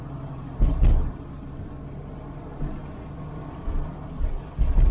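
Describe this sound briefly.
A car driving.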